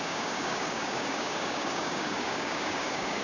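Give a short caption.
Shallow mountain stream rushing over a low stone weir and shallow rapids: a steady, even rush of water.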